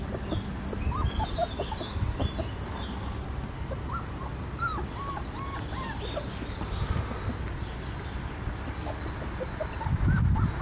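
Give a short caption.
Bernese Mountain Dog puppies whimpering in many short, high squeaks.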